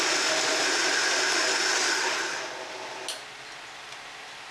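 Countertop blender pureeing chunks of watermelon, running steadily, then winding down and stopping about three seconds in, followed by a single click.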